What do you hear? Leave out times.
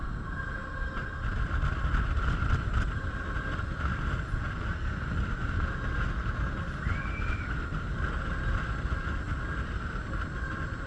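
Amusement ride in motion.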